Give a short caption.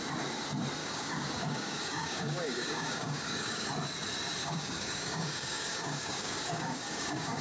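Steam locomotives SECR C class 592 and H class 263 hissing steam.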